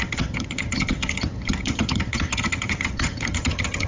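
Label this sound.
mechanical keyboard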